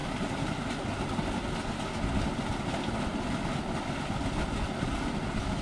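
Stream water rushing steadily into a small muddy pool, a continuous even rush with no breaks.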